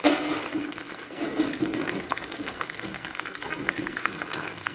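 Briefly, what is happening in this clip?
Chicken wings deep-frying in hot oil in a pan, giving a steady sizzle and bubble.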